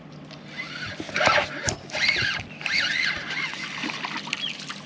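A hooked puffer fish splashing at the water's surface as it is reeled in on a spinning rod, with sharp splashes about a second and a half and two seconds in. A run of high rising-and-falling chirping calls sounds over it.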